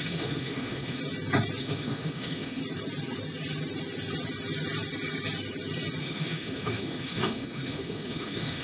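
Vegetables sautéing in oil in a nonstick frying pan, sizzling steadily as they are stirred with a silicone spatula, with a couple of faint taps of the spatula against the pan. Freshly blanched broccoli and green beans have just gone in and are still giving off moisture.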